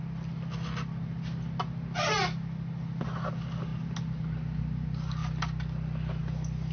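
Hands working wet paydirt in a plastic gold pan over a tub of water: faint scrapes and clicks of gravel against the pan, over a steady low hum. About two seconds in, a brief squeak that rises and falls in pitch stands out as the loudest sound.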